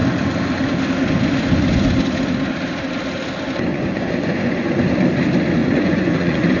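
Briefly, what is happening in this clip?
Kubota DC-105X rice combine harvester running steadily, with its engine and threshing machinery humming at an even pace.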